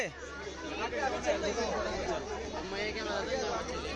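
Crowd chatter: many voices talking over one another, after a single loud man's word at the very start, with a steady low hum underneath.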